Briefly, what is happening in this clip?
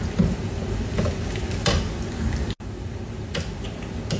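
Oil sizzling steadily in a frying pan as chopped food fries, with a spatula stirring it and clicking against the pan a few times.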